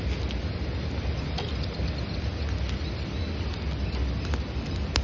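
Wood campfire crackling, with scattered small pops and one sharper pop near the end, over a steady low rumble.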